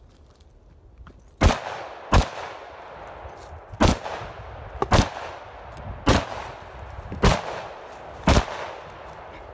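AK-47 rifle fired in seven single shots, spaced irregularly about a second apart, each followed by a short echo.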